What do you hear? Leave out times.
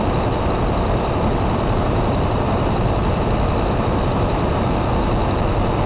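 Detroit Diesel Series 60 12.7-litre inline-six diesel running loud and steady, with no rise or fall in engine speed.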